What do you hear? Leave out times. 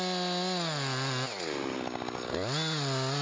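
Husqvarna 357 XP two-stroke chainsaw cutting through a felled fir log, its engine note rising and falling repeatedly as the throttle is worked.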